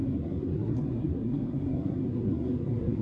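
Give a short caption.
Steady low rumble inside an airplane cabin during the climb after takeoff: engine and airflow noise.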